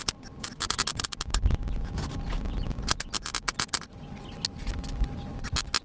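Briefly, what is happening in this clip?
MIG welder tack-welding sheet steel on a car body, a sputtering crackle in several short bursts with pauses between them.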